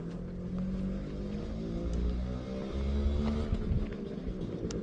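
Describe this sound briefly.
A motor running, its pitch drifting slowly up and down.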